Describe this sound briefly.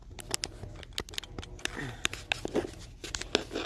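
Handling noise of a smartphone.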